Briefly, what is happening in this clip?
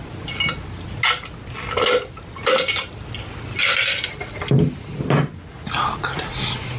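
Close-miked eating: a man chewing pizza.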